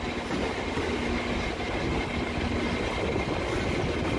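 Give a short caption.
A TransPennine Express train running slowly into the platform, its wheels rumbling and knocking over the rails.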